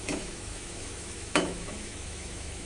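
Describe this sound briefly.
Nimki dough pieces frying in hot oil in a kadai, sizzling.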